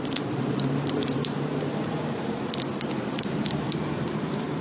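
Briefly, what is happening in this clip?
Eastern chipmunk gnawing a peanut in the shell: irregular clusters of sharp little cracks and clicks from its teeth on the shell, with short quiet pauses between bursts.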